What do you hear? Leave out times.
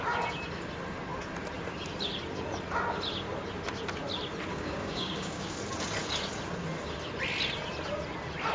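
Outdoor yard ambience: small birds chirping over and over.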